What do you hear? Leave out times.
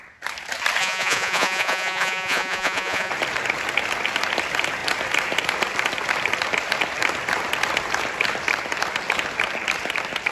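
Audience applauding.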